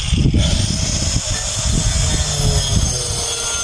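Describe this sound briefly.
A handheld power tool running continuously as it cuts into the old wooden plank wall of a barn, its motor pitch wavering as the load changes.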